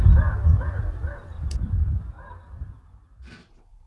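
Outdoor ambience: an uneven low rumble of wind on the microphone with a few faint distant calls, fading out about three seconds in. There is a single sharp click about halfway through.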